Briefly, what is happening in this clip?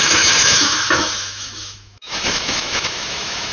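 Hot forged steel bar quenched in a bucket of water.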